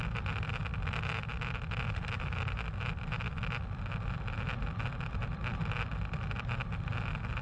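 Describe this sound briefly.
Steady low rumble of wind buffeting the microphone, with tyre and road noise, from a bicycle being ridden.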